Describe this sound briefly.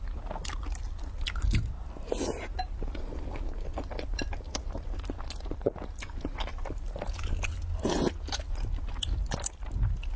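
Close-miked eating: noodles slurped up out of spicy broth and chewed, with irregular wet smacks, bites and clicks of the mouth and chopsticks, over a steady low hum.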